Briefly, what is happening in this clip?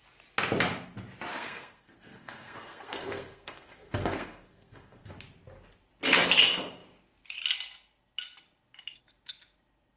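Handling noises from unpacking equipment: cables and hoses rustling and knocking, parts set down on a wooden bench, and small metal pieces clinking.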